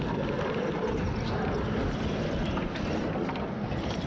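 Wind buffeting the microphone: a steady low rumbling noise with no clear speech.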